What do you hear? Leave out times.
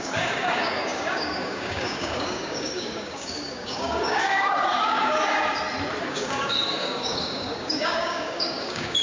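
Indoor football match in a reverberant sports hall: the ball thumping off feet and the floor, short high squeaks, and players and spectators shouting throughout.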